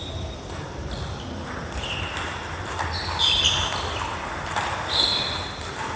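Sports shoes squeaking on a wooden gym floor during badminton: several short, high squeaks, the loudest a little under three and a half seconds in, over a steady low hum of the hall's ventilation.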